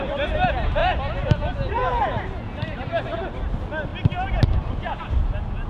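Players calling and shouting across a football pitch, with wind rumbling on the microphone and a few sharp thumps in the second half.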